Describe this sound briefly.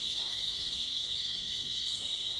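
Steady, high-pitched chorus of crickets and cicadas in tropical forest.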